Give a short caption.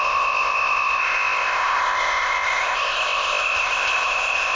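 Radio-controlled Komatsu scale-model excavator's motor whining steadily as it digs into a dirt pile, the pitch dipping slightly now and then with the load.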